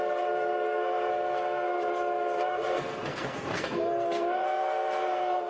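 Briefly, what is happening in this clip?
Steam locomotive No. 11's chime whistle sounding two long blasts, each a chord of several notes that rises slightly just after it opens, over the rumble and clatter of the passing coaches. The blasts are the opening of a grade-crossing whistle signal.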